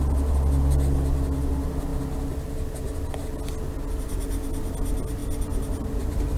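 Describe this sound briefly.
Faber-Castell Polychromos colored pencil scratching lightly on paper in small shading strokes, with a low steady hum underneath.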